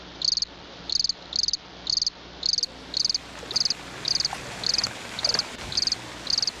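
An insect chirping in a steady rhythm, short high chirps just under two a second.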